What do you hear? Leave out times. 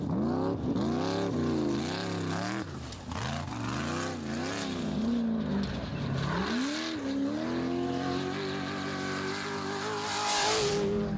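Off-road race buggy engines revving hard as several cars pass in turn, the pitch climbing and dropping again and again with throttle and gear changes.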